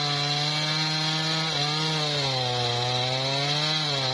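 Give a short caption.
Two-stroke chainsaw cutting through a teak log at high revs, its engine note sagging and recovering again and again as the chain loads up in the wood.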